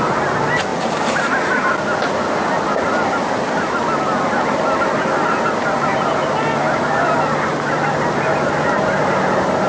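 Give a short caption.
A huge flock of snow geese calling: a steady chorus of many overlapping honks, with two short sharp clicks.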